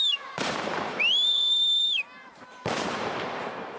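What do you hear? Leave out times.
Explosions during a street riot: two sudden bangs, each trailing off into a lingering roar of noise.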